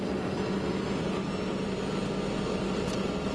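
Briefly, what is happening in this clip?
Cabin noise of a Canadair Regional Jet taxiing: the steady hum of its rear-mounted General Electric CF34 turbofans at low power, with a strong low drone.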